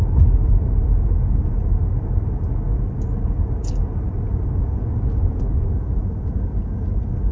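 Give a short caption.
Road noise heard from inside the cabin of a Tesla electric car driving along a town street: a steady low rumble from the tyres on the pavement, with no engine sound. It swells briefly a few times.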